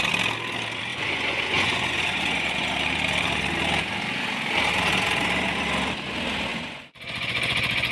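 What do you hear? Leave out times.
Diesel tractor engines running hard while one tractor tows another, stuck one free.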